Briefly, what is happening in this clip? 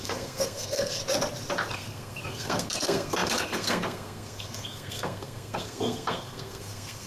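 Small birds chirping in short repeated calls.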